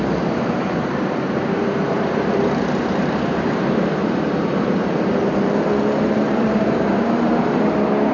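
Go-kart engines running on the circuit out of view, their faint tones held under a steady noisy hiss and climbing slowly in pitch in the second half.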